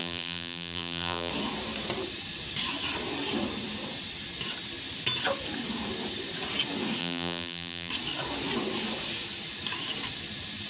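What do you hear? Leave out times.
A ladle stirs soaked rice into boiling chicken stock in a large metal pot. The liquid sloshes and bubbles over a steady hiss, and the ladle now and then scrapes or clicks against the pot.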